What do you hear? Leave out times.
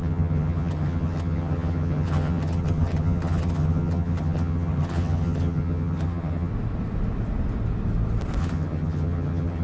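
Car driving along a country road, heard from inside the cabin: a steady low engine and tyre rumble, with scattered brief clicks and knocks.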